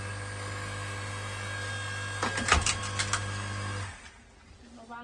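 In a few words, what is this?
log splitter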